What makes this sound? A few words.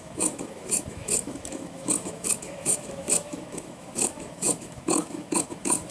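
scissors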